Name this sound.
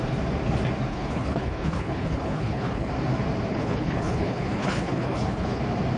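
metro train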